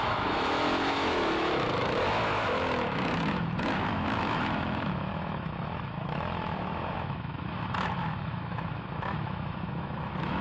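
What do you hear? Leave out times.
Several off-road dirt bike engines revving hard and overlapping as they climb a steep, loose hill under heavy load, the pitch rising and falling again and again.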